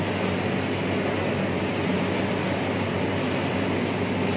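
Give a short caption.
BOPP film triangle-folding machine running steadily: an even mechanical drone with a low hum and a faint high-pitched whine.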